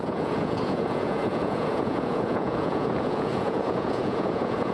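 Steady running noise of the Sewagram Express passenger train on the move: wheels rolling on the rails and rushing air, even and unbroken.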